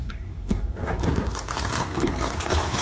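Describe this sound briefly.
Foil blind-bag booster packs crinkling and rustling as they are handled and opened.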